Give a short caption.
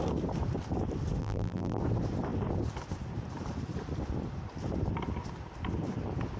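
Strong wind buffeting the microphone as a heavy low rumble.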